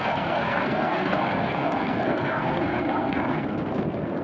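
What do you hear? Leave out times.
RAAF BAE Hawk 127 jet trainer's Adour turbofan on a display pass.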